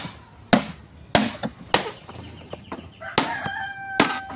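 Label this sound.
chopping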